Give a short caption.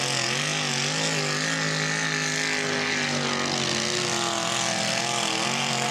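Mud-bogging trucks and SUVs run hard through a deep mud hole. Their engines rev high with wheels spinning, over the rush of churned mud and water.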